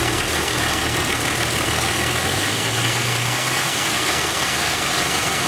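Jeep Cherokee XJ engine idling before it is fully warm, with a clacking tick from the valve train under the valve cover that the owner takes for a lifter tick on one cylinder. The steady idle note shifts slightly about midway.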